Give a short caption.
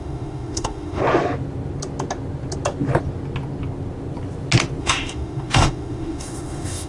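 Computer keyboard keys being pressed: scattered, irregular clicks.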